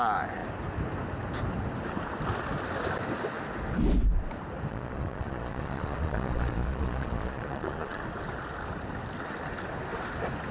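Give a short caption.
Small sea waves washing against shoreline rocks, with wind buffeting the microphone.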